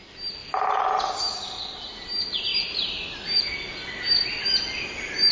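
A great spotted woodpecker drumming one short, fast roll about half a second in that fades out within half a second, followed by songbirds chirping: repeated short high chirps and a few thin falling whistles.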